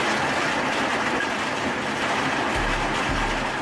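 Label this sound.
rain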